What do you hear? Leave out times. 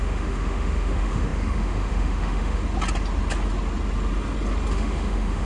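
Land Rover Defender 90 (L663) engine running at crawling speed as the vehicle works over a rock ledge: a steady low rumble with a few faint clicks.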